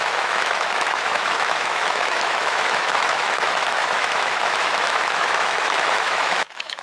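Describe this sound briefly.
Heavy rain falling steadily on a camping tent, a dense hiss with single drops ticking now and then.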